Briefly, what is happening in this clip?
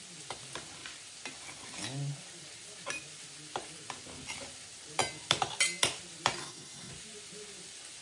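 Peppers and onions sizzling steadily in a frying pan, with a chef's knife clicking against a cutting board as raw chicken breast is sliced into slivers.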